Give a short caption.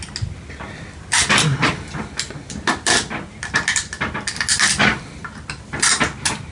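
Utility knife blade scraping and shaving the outer plastic jacket off a 48-fiber optic cable, in irregular short strokes with sharp clicks, working down to the metal armor jacket beneath.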